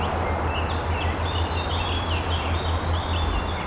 burg/wupper, burger höhe: evangelischer friedhof - the city, the country & me: protestant cemetery
windy afternoon, wind rustling through leaves, traffic noise of L 407
the city, the country & me: june 18, 2011